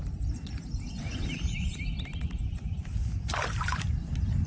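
A fishing reel's drag buzzing briefly as line is pulled off against it, about three and a half seconds in: the drag is set too light.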